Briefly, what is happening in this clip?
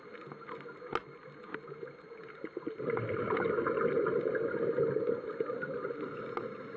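A scuba diver's breathing through the regulator, heard underwater.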